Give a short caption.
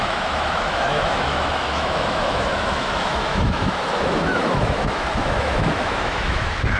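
Small waves washing and breaking in the shallow surf, a steady rushing wash.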